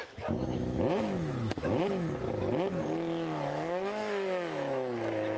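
Rally car engine revving in several quick bursts, then one longer rise and fall before settling to a steady pitch, as the car's wheels spin in deep snow.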